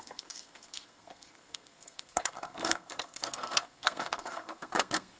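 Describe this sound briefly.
A bunch of keys jangling on a ring while a key is worked into a brass deadbolt lock to open a locked door.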